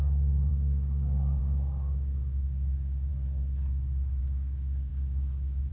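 A steady low rumble runs throughout, with a few faint clicks near the middle and end.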